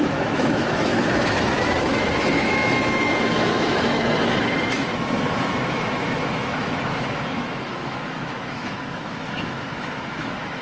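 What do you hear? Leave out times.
A TEM2 diesel-electric shunting locomotive passes hauling a train of wagons.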